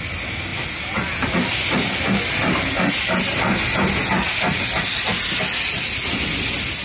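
Steam locomotive working a train, its exhaust chuffing at about three to four beats a second over a loud, steady hiss of steam. The chuffs die away about six seconds in.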